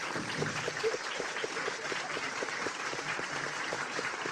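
Audience applauding, a dense, steady clapping from a large crowd.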